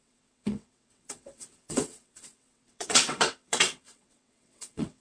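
A rubber spatula scraping and tapping the inside of a stainless steel stand-mixer bowl, several separate clicks and knocks about a second apart with a short scraping cluster a little past the middle.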